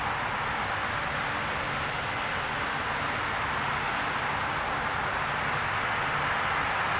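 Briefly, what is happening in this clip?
New Holland CR10.90 combine harvester running under load while cutting and threshing grain: a steady engine drone with a dense machine rush on top, growing louder for a stretch.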